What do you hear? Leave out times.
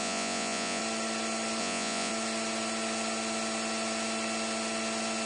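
A small motor running with a steady, pitched hum.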